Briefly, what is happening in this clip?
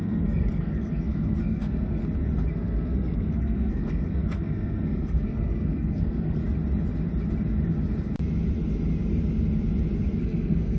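Jet airliner engines heard from inside the cabin while taxiing.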